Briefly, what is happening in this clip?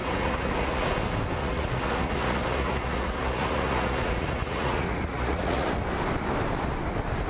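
Steady wind rushing over the microphone of a radio-controlled flying wing's onboard camera in flight, with a faint whine from its motor and propeller that comes and goes.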